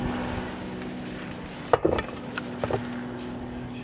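A sharp knock about two seconds in, then a couple of lighter knocks, over a steady low hum.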